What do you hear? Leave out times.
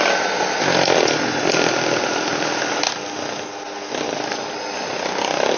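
Siemens electric hand mixer running steadily, its beaters whisking thick cake batter of egg, sugar, oil and flour in a plastic bowl.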